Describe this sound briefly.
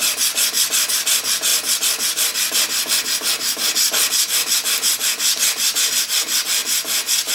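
A steel chisel, clamped in a honing jig, is scraped back and forth across an extra-coarse diamond sharpening stone. First come a few light clicks.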